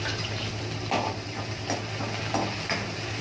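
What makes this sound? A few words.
frying food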